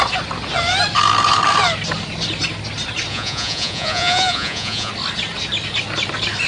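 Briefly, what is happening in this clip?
Egrets calling in a nesting colony.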